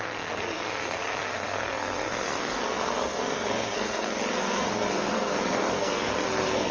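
Pulling truck's diesel engine running flat out under heavy load as it drags a weight-transfer sled, loud and steady, building slightly in loudness.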